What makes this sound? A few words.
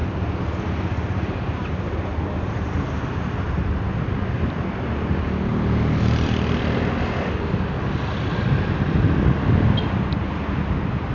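traffic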